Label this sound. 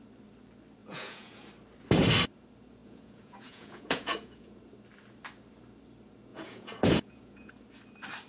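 barbell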